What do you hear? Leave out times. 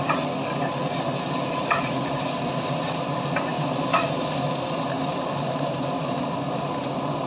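Tomato paste and onions sizzling steadily in a frying pan while a wooden spatula stirs and scrapes them.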